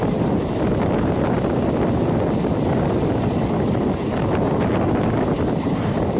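Steady loud running noise of an EMU local train heard on board, with wind buffeting the microphone.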